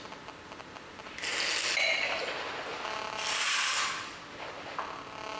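Wine glass swirled on a glass tabletop, its base grinding and scraping in two bursts of under a second each, with a sharp clink about one and a half seconds in.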